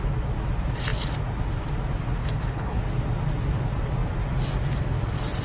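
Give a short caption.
Steady low hum of an idling truck engine heard inside the cab, with a few brief crisp scrapes of a knife peeling an onion on a wooden cutting board.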